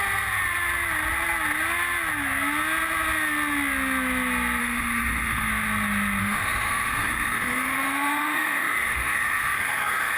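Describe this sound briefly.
Kawasaki ZX-6R's inline-four engine at track speed, its note climbing hard through upshifts and falling away under braking several times. Steady wind noise rushes under the engine.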